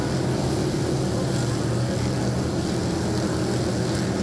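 A field of dirt-track race cars racing around the oval, their engines blending into one steady, loud drone.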